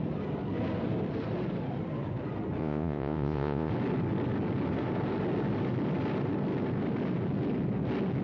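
Loud, steady low rumble of battle sound: aircraft engines and anti-aircraft fire running together, with no single shot standing out.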